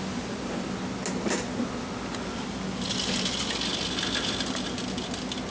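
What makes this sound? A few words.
servo motor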